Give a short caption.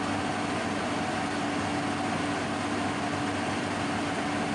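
Homemade air conditioner running: a steady hum from its refrigeration compressor over the even rush of its fan moving air.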